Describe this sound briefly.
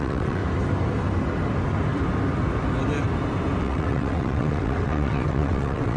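Steady cabin noise of a Boeing 787 in cruise: the even rush of airflow and engine noise inside the aircraft, heaviest in the low range, holding constant without change.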